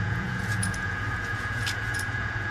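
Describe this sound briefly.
Pumpkin flowers being split and torn apart by hand, heard as small crackles and clicks.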